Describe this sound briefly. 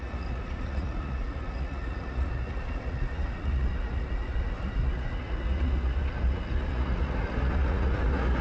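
Steady road and wind noise while moving along a road, with a few faint clicks.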